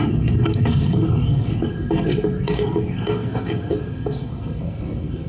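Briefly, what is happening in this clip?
Taps and clinks of a metal paint-remover tin and a plastic toothbrush as paint remover is scooped from the tin into a plastic bowl.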